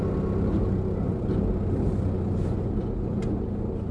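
Vehicle engine and road noise heard from inside the cab while driving, a steady low rumble with one faint click about three and a half seconds in.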